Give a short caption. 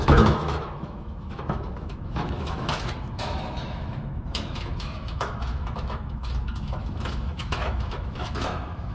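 Metal condenser fan grille, with the fan motor and blade bolted beneath it, being handled against the outdoor unit's cabinet: scattered clanks and rattles of the wire grille and sheet metal.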